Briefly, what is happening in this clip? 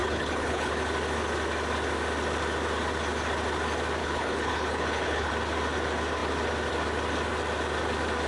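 Truck-mounted borewell drilling rig's engine running steadily at a loud level.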